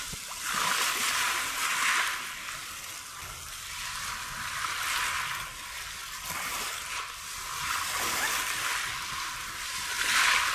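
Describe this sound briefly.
Sea water splashing and sloshing around a swimming dog, coming in uneven surges.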